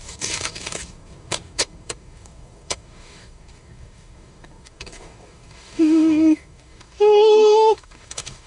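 A man's voice humming "mmm" twice with his mouth full, in enjoyment of the food: a short lower hum about six seconds in, then a louder, higher one. Before that there are a few faint clicks and rustles.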